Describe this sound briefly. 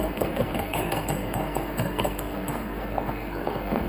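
Wire whisk stirring a liquid honey-cocoa mixture in a glass bowl, with a rapid run of faint clicks as the wire taps and scrapes against the glass.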